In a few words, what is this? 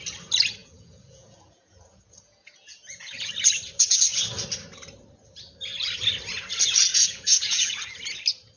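budgerigar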